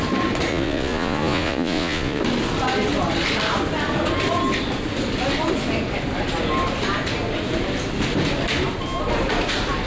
lech, arlberg, rütikopfbahn
At the entrance of the mountain gongola entitled Rütikopfbahn (leading up the mountain Rütikopf). The sound of heavy snow shoes walking inside weared by visitors who also carry their ski sticks, helmets, snowboards and other ski equipment. Permanently the sound of the engine that moves the steel rope.
international sound scapes - topographic field recordings and social ambiences